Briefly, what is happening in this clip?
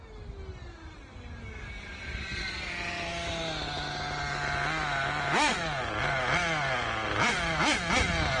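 Small nitro engine of a 1:8 on-road RC car (Kyosho Inferno GT) running at high revs on a top-speed run. Its pitch swings up and down as it is driven, and it grows louder as the car approaches.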